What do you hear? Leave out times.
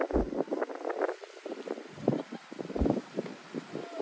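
Wind gusting over the microphone in short low rumbles, with an indistinct murmur of voices under it.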